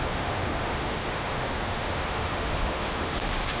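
Steady rushing hiss of river water flowing, with a couple of faint clicks about three seconds in.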